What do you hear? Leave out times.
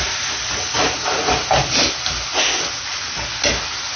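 Ground beef frying in a metal skillet, a spatula scraping and knocking against the pan as the meat is stirred and broken up, over a faint steady sizzle. The scrapes come irregularly.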